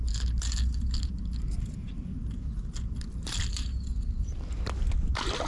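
Steel multi-tool pliers clicking and scraping against a crankbait's metal treble hooks while a small largemouth bass is unhooked, a scattering of short sharp clicks over a steady low rumble.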